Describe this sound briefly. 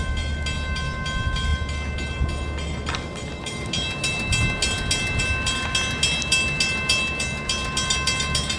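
Railroad grade-crossing warning bells ringing in rapid, evenly spaced dings, the signal that a train is approaching.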